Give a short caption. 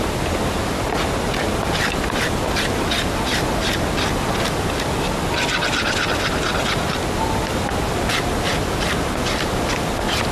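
Yakut knife cutting a green-wood stick: faint, irregular short scrapes and clicks as shavings are taken off.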